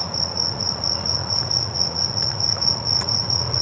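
Insect trilling steadily: a high-pitched, evenly pulsing call of about six pulses a second. A single sharp click comes about three seconds in.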